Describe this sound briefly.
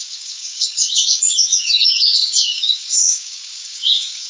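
Black-capped chickadees calling.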